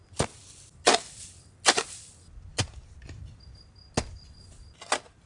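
A blade chopping, about seven sharp strikes at an uneven pace, some with a brief rasp after the hit.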